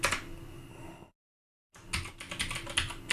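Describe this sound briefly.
Computer keyboard typing.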